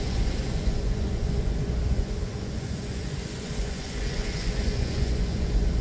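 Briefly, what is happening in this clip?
Car driving on city streets.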